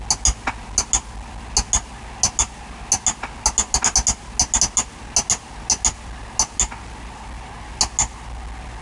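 Computer mouse button clicked over and over: some thirty short, sharp clicks at an irregular pace of roughly three a second, stopping about eight seconds in.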